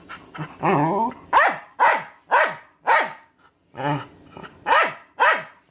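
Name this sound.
dog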